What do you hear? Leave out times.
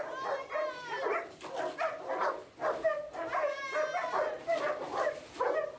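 Several kennelled dogs barking excitedly without a break.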